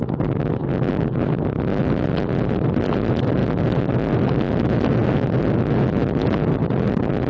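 Steady wind rushing over the microphone of a camera on a road bike moving at about 22 mph, mixed with the tyres' road noise on asphalt.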